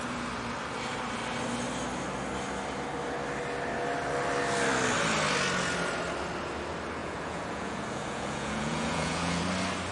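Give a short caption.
Alstom Citadis tram's electric traction motors whining as it moves off.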